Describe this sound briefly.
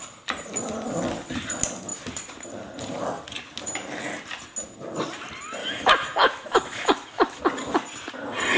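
A bulldog and a corgi play-fighting.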